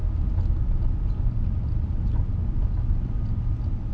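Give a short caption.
Invacare TDX SP power wheelchair driving along an asphalt road: a steady low rumble from the wheels and the chair-mounted camera shaking, with a faint steady whine and a few small knocks.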